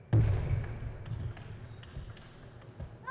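A table tennis rally: a loud thump shortly after the start, then a run of short sharp clicks from the ball off bats and table. Near the end a held, high tone sounds for under a second.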